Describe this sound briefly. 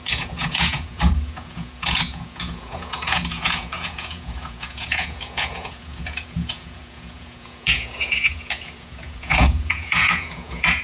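Loose chainsaw chain clinking and rattling as it is handled by hand and fitted around the bar and drive sprocket, with irregular clusters of light metallic clicks and taps.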